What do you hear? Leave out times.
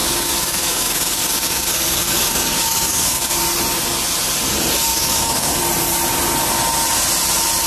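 Hot-water carpet extraction: the cleaning wand hisses as it sprays and sucks water back up while it is drawn across the carpet, over the steady whine of the extractor's vacuum.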